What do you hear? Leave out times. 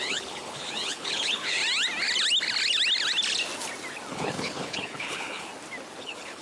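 Wild animal cries.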